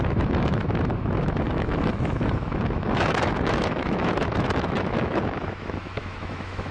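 Wind buffeting the microphone over car and road noise, with a stronger gust about two and a half seconds in; a steady low engine hum comes up near the end.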